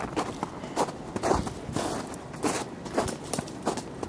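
Footsteps of a person walking on a snow-covered footpath, at an even pace of about two steps a second.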